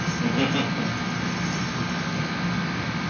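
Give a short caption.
Room tone.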